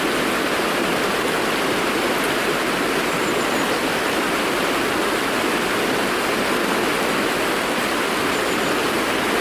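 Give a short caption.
Shallow mountain river rushing steadily over a gravel bed, an even, unbroken water sound.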